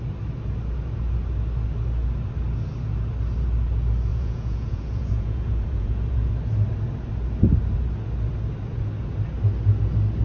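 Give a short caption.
Interior running noise of a JR West 321 series electric train, heard inside an unpowered trailer car: a steady low rumble of wheels on rail.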